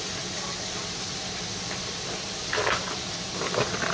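Onions and ground spices sizzling steadily in oil in a karahi over a low steady hum. A short scrape of a wooden spatula comes near three seconds in, and near the end a clatter as chopped ridge gourd and jackfruit seeds are tipped into the pan.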